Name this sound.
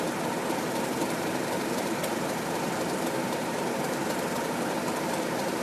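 diesel locomotive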